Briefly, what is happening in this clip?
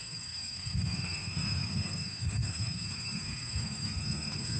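Altar bell ringing at the elevation of the consecrated host.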